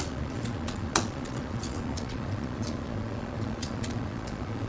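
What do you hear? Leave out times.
Scattered small clicks and taps of a screwdriver and hooked copper wire on a wall receptacle's terminal screws, as a wire is hooked on and the screw tightened down. A steady low hum runs underneath.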